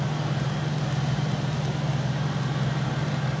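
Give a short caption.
Welding machine running with a steady low hum, under the hiss and crackle of arc welding.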